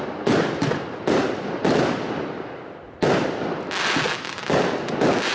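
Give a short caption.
A 0.8-inch consumer fireworks cake firing shot after shot in rapid succession: the thump of each tube launching and the bangs and crackle of the bursting shells, which include crackling cracker effects.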